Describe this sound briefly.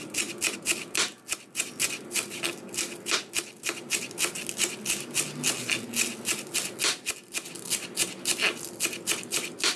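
Kitchen knife chopping spring onions on a plastic cutting board.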